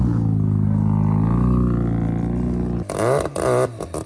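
Mazda rotary engine idling with a steady low hum that sags slightly in pitch, cut off suddenly about three seconds in, followed by brief voices.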